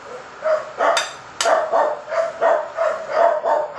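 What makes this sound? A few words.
dog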